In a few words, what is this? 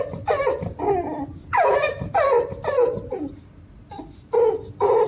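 dog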